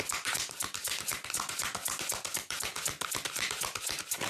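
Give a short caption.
A deck of cards being shuffled by hand.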